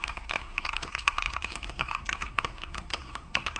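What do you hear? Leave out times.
Typing on a Dareu EK807G wireless mechanical keyboard with Dareu Brown tactile switches lubed with Krytox 205g0 and modded stock stabilizers.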